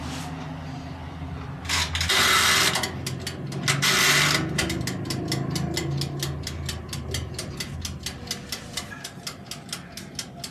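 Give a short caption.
Small handling noises.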